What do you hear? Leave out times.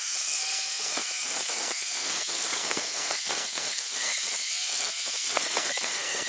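Electric angle grinder running at speed and grinding steel: a high motor whine over a steady grinding hiss, with the whine sagging and recovering several times as the disc bites into the metal.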